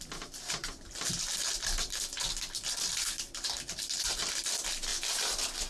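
Foil Topps trading-card pack wrapper crinkling and crackling in the hands as it is handled and opened.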